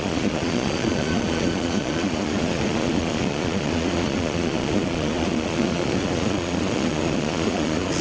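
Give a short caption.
Adult pants (disposable diaper) production line running, a steady mechanical noise that fills the hall.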